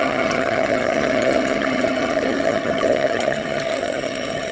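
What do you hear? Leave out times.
Underwater ambience of water noise.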